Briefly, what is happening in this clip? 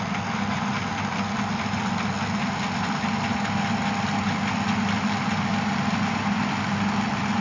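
Steady engine drone from a John Deere C670i combine harvesting wheat and a John Deere 6215R tractor carting alongside.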